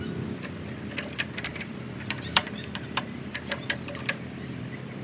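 Light, irregular metallic clicks and taps, about ten of them, as a steel hex key works a screw on the top of a Wen thickness planer. A short bird chirp comes about two and a half seconds in, over a low steady background rumble.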